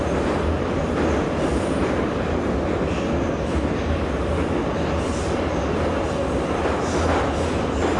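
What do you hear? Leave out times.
Em-501 metro car running, heard from inside the passenger saloon.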